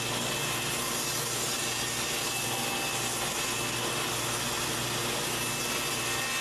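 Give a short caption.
Table saw running and cutting a board fed on edge along the fence, a light skim pass to smooth out blade gouges left by the previous cut. The steady cutting noise holds throughout.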